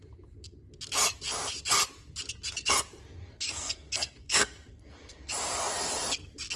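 Aerosol brake cleaner sprayed through a straw nozzle into the carbon-fouled valve ports of an aluminum cylinder head, in a series of short bursts with one longer spray of about a second about three-quarters of the way through.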